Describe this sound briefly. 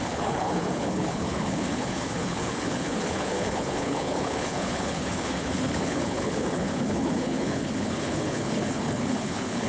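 Jet engine noise from a military fighter jet flying overhead, loud and steady throughout.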